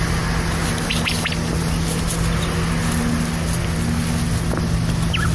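Quail giving faint, very short high peeps while foraging, a few about half a second in and more near the end, over a steady low hum.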